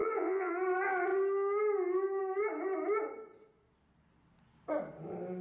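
Alaskan Malamute howling: one long, wavering howl for about three and a half seconds, then after a short pause two more howls begin near the end, the first of them rising in pitch.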